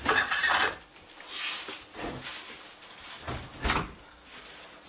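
Plastic sheeting rustling and a stainless steel dishwasher scraping as it is handled and shoved into a tight brick recess. There is a sharp knock just under four seconds in and a short dull thump near the end.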